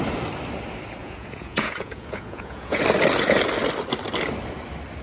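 Surf washing on a rocky shore, with a sharp click about two seconds in and then, about three seconds in, a louder stretch of clattering as toy cars rattle against each other in a plastic bucket.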